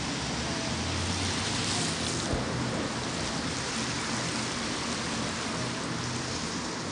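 Steady wind noise on the microphone over a low rumble of road traffic, with one brief knock about two seconds in.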